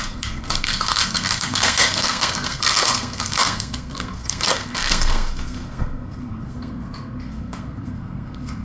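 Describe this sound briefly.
Upper Deck hockey card pack wrapper being torn open and crinkled.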